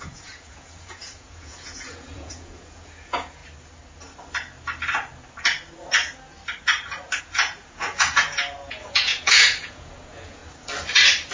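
Scattered small clicks and knocks from hands working at the joints of a flat-pack oak-effect wooden table frame during assembly, with a sharper knock about nine and a half seconds in.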